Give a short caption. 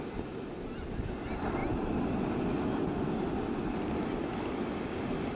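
Ocean surf washing steadily, with wind noise on the microphone.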